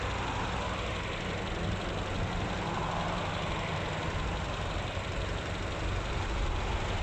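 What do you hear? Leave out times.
Mitsubishi Lancer's 2.0-litre 4G94 four-cylinder petrol engine idling steadily, warmed up after running for a quarter of an hour.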